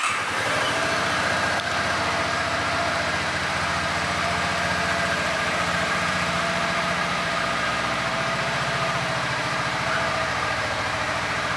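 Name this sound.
motorcycle engine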